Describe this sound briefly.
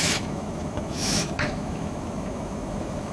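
Chalk scraping on a blackboard as lines are drawn.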